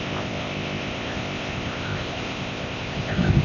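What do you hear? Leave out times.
Muddy floodwater rushing steadily down a hillside, a torrent released by a water burst at a hydroelectric project, with faint voices over it.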